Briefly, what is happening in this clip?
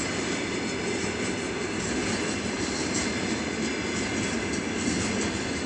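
Container flatcars of a freight train rolling past at speed: a steady rumble of steel wheels on the rails with scattered light clicks.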